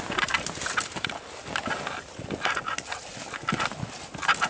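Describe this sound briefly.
Footsteps crunching on rocky, gravelly ground, with dry brush scraping and rustling against clothing as people walk uphill through desert scrub. The steps come as irregular crunches with no steady rhythm.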